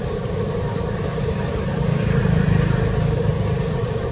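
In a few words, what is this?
rumble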